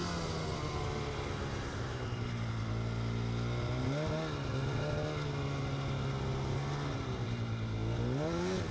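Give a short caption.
2004 Polaris RMK 800 snowmobile's two-stroke twin running under way, its pitch rising and falling with the throttle.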